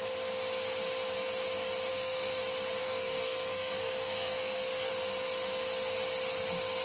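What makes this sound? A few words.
vacuum cleaner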